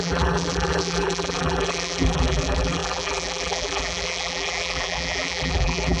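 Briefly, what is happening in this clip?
Freight train hauled by an EH500 electric locomotive passing at speed right alongside: the steady rumble and rush of its freight wagons rolling by.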